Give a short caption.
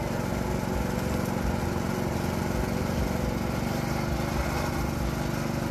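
Motorized sugarcane juice press running with a steady hum while its ribbed steel rollers crush cane stalks.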